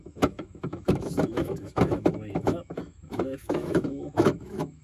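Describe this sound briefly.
Hard plastic glove box parts in a Toyota Tundra clicking, knocking and rubbing as they are pulled and handled, with many sharp clicks.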